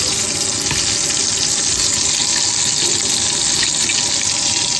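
Battered chicken pieces deep-frying in oil in a stainless steel pan: a steady sizzle with fine crackling, and one short click about a second in.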